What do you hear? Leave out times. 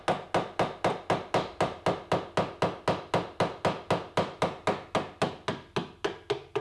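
Wooden mallet striking a wood chisel as it cuts into a rifle stock.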